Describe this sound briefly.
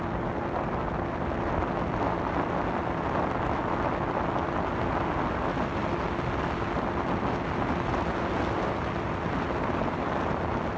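Bass boat's outboard motor running steadily under way, with a constant hum and wind buffeting the microphone.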